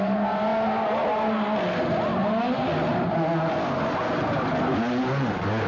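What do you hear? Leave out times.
Ford Escort Cosworth Group A rally cars' turbocharged 2.0-litre four-cylinder engines revving hard, the revs climbing and dropping sharply again and again through gear changes and lifts as the cars pass one after another.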